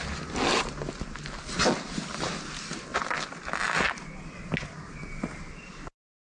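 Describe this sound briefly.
Footsteps on a dirt and stone trail, irregular and spaced well apart, mixed with the rustle of clothing and a backpack being lifted and put on.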